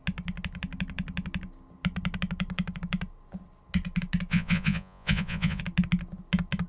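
Keys of a three-key brass-cased macropad with Holy Panda tactile mechanical switches and DSA-profile keycaps being pressed rapidly, clacking in quick runs of about ten presses a second with short pauses between runs.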